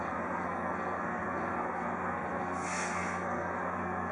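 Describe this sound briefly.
Idling rail-yard locomotive engine, a steady low hum under a constant hiss.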